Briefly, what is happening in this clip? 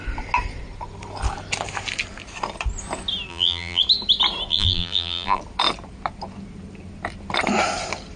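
Small birds chirping in two short bursts of rapid high trills, among scattered clinks and knocks as metal fittings are handled.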